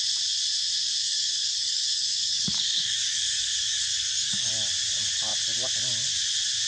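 Steady, high-pitched drone of an insect chorus. A sharp click comes a little before halfway, and a few short, wavering calls follow a little past halfway.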